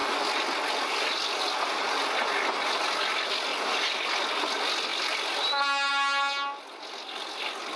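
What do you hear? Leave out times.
Alco RS-8 diesel locomotive hauling a train, heard from an open coach window: a steady rush of engine, wheels and wind.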